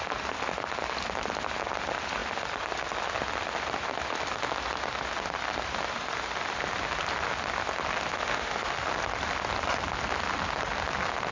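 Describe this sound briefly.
Heavy rain falling on an umbrella: a dense, steady patter of drops.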